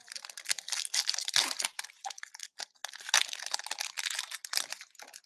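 Foil wrapper of a trading-card pack being torn open and crumpled by hand: a dense crinkling crackle in two long stretches with a short lull about two and a half seconds in.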